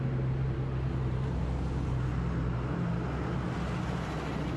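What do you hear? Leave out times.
SY-class 2-8-2 steam locomotive working a loaded coal train: a loud, steady run of exhaust and train rumble.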